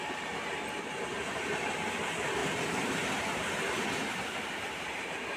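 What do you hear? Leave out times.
Coaches of the Himgiri Express passenger train running past close by.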